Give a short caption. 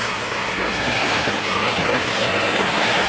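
Steady rushing hiss of a fire hose spraying water onto smouldering wreckage.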